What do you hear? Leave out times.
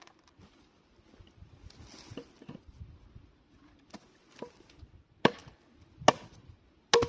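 Cold Steel Trail Hawk tomahawk striking a small green log.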